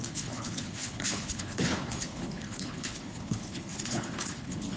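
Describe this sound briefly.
An adult corgi and a corgi puppy play-fighting: claws scrabbling and clicking on a hard floor, with scuffling and short dog vocalisations such as whimpers.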